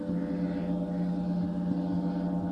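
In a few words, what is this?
gong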